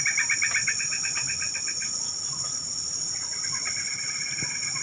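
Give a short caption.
Steady high-pitched insect chorus.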